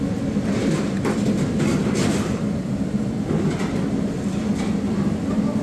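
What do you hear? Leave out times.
A steady low hum and rumble of background machinery or traffic.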